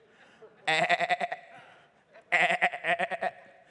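A man imitating a sheep's bleat, two wavering "baa" calls about a second and a half apart.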